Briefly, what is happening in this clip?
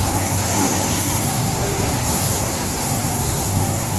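Air hiss of a gravity-feed paint spray gun over the steady hum of spray-booth ventilation fans.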